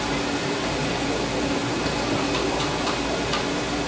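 Steady background hum and noise of a market hall, with a few faint sashimi-knife taps on a wooden cutting board between about two and a half and three and a half seconds in.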